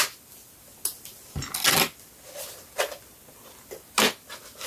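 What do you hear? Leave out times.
Cardboard toy packaging being handled: irregular sharp clicks and snaps with soft rustling between them as plastic tags are pulled off and an action figure is worked free of its box.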